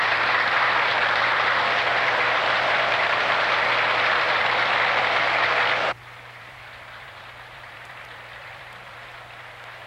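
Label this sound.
applause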